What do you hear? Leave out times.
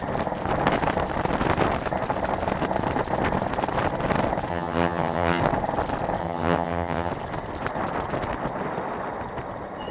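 Vespino moped's small two-stroke engine running as it rides along, with wind rushing over the microphone.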